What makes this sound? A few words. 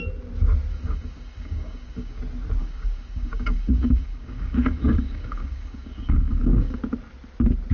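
bicycle riding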